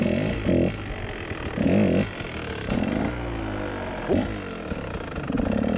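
Two-stroke Husqvarna dirt bike engine revving hard in repeated bursts, its pitch climbing and dropping with the throttle, then settling into a steadier run near the end.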